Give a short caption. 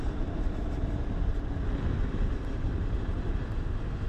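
Motorcycle engine running as the bike is ridden along.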